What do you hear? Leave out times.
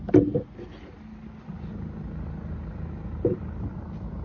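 A hand screwdriver driving screws into a plastic grille frame: scattered small clicks and knocks of tool and plastic parts.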